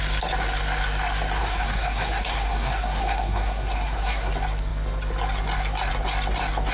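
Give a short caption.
A spoon stirring a roux of flour and melted butter in a saucepan over low heat.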